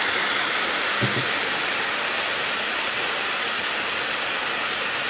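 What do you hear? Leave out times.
Small gas torch flame hissing steadily, heating a sliver of plastic.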